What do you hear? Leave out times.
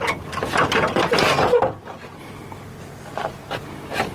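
The truck's plastic grille being pried and pulled free of its retaining tabs.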